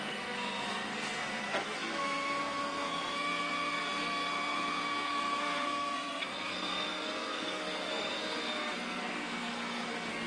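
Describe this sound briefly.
Wood-cutting machinery running steadily.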